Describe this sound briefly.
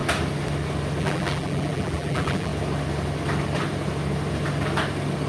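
Indesit IDC8T3 condenser tumble dryer running mid-cycle: a steady low motor and fan hum. Irregular light clicks and knocks come through it, typical of the load tumbling in the turning drum.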